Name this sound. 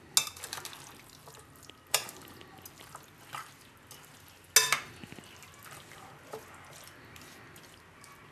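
spoon stirring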